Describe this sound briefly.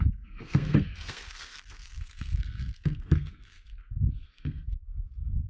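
Handling noise of a leather machete sheath and the machete being moved about and laid down on a plastic folding table: irregular knocks, taps and rustles.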